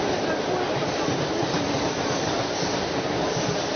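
Steady running noise of a moving commuter train carriage heard from inside: wheels and bogies rumbling on the track under the car body, with faint voices in the background.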